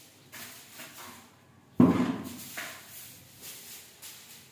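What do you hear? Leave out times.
A soft grass broom sweeping a stone-tiled floor in short, quick swishes.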